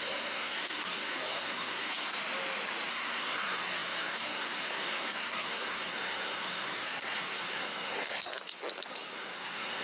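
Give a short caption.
A steady chorus of insects with a high, evenly pulsing trill runs throughout.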